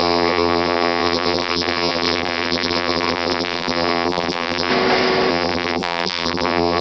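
Automatic wire mesh welding machine running: a steady machine hum with several short, sudden clanking bursts.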